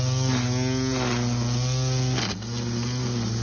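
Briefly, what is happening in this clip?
Electric string trimmer motor running with a steady hum as the line cuts grass.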